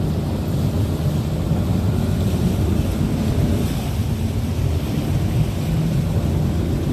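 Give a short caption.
River boat's outboard motor running steadily at speed, with wind buffeting the microphone and water rushing past the hull.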